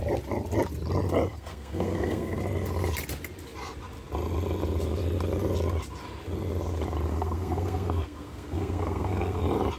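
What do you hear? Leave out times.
Rottweiler growling in play while tugging on a rubber ball toy.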